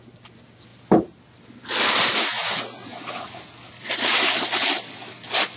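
Two bursts of rustling packaging as presents are handled, with a few light knocks before them and a sharp click near the end.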